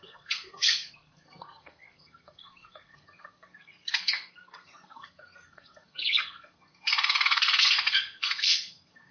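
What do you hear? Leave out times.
Budgies calling: a handful of short chirps and squawks spread out.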